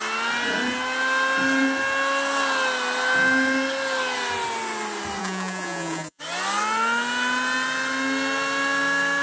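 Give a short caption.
Handheld electric power tool working wood, its motor whine dropping in pitch under load and climbing back several times. The sound cuts out sharply a few times and spins back up after one of the breaks.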